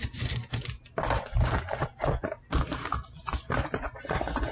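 Plastic and cardboard phone packaging rustling and crinkling as it is handled, in irregular rustles with a few sharp clicks, while a smartphone is put away in its box.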